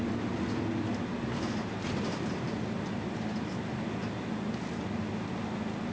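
Cabin noise of a moving route bus: a steady low engine drone with road and body noise, heard from inside as the bus rolls slowly, easing a little after about two seconds.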